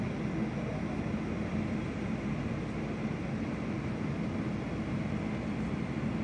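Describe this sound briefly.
Cabin noise of a Boeing 737 airliner on its descent: a steady drone of jet engines and rushing air with a constant low hum, unchanging throughout.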